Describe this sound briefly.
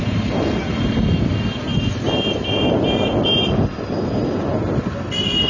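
TVS Sport motorcycle's single-cylinder engine running steadily while riding through street traffic.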